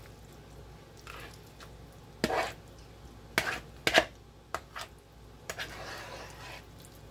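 A utensil stirring thick, creamy chicken pot pie filling in a mixing bowl: a handful of irregular knocks against the bowl, the loudest about four seconds in, and a short scraping swish near the end.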